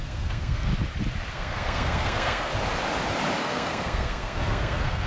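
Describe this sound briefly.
Strong wind buffeting the microphone over the rush of the sailing catamaran's wake and breaking waves in rough seas.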